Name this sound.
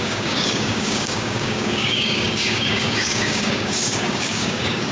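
baby monkey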